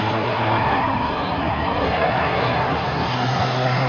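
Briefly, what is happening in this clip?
Songbirds chirping in short high calls over a steady urban background of traffic noise, with a low engine hum that runs through the first two-thirds and shifts in pitch a few times.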